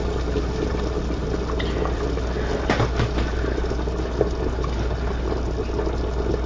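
Pot of fish soup with potatoes bubbling steadily under a glass lid, the heat just turned down after it came to a boil. A light click about two and a half seconds in.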